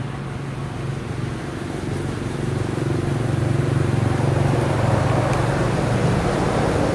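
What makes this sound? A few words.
vehicle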